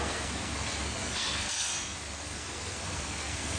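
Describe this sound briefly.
Oxygen cutting torches on a CNC plate-cutting machine hissing steadily as they burn through steel plate, with a steady low hum underneath.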